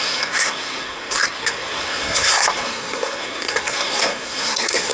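Irregular crunching steps on gravelly ground and dry grass, about eight sharp crunches at uneven intervals.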